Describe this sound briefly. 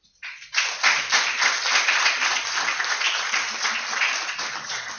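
Audience applauding.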